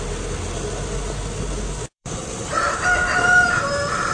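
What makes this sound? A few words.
animal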